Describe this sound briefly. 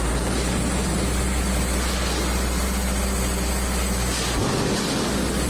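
KAMAZ truck's diesel engine running steadily at idle, a low even drone, with rougher noise swelling and fading now and then.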